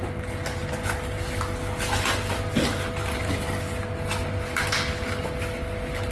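Cardboard toy box and plastic packaging being handled and opened, with faint light clicks and taps, twice more distinctly about two and four and a half seconds in, over a steady hum.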